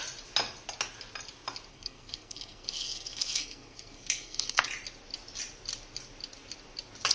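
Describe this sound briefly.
A metal spoon scooping cake batter from a glass bowl and dropping it into paper liners in a metal muffin tray: soft scrapes with scattered clinks and taps, a few of them sharper.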